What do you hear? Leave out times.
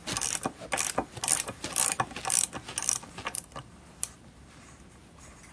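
Ratchet wrench clicking in quick, even strokes as it turns an oil filter cap wrench to unscrew the cap from a BMW N54 oil filter housing.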